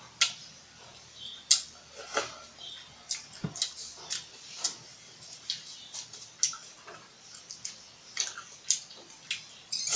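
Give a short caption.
Close-miked eating of kimchi ramen: wet chewing and mouth smacks with many short sharp clicks, and noodle slurps.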